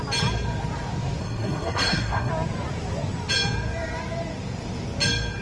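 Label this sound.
horn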